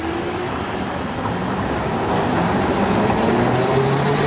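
Articulated electric tram approaching and passing close by, its wheels rumbling on the rails, getting steadily louder. Its motor whine climbs in pitch over the last second or so.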